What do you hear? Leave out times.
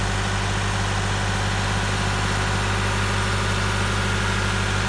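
Three-cylinder Perkins diesel engine of a Massey Ferguson 240 tractor being started.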